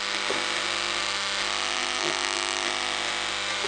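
Steady electrical mains hum with many evenly spaced overtones, with three faint short sounds of a marker on a whiteboard.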